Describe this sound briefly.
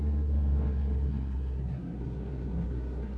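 Volvo B5LH hybrid bus's four-cylinder diesel engine and drivetrain heard from inside the lower deck while on the move.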